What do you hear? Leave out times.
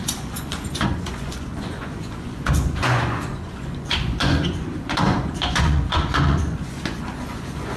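Short, irregular scrapes and squeaks of a hand squeegee worked along smart film on a glass panel, pressing the film down against the glass.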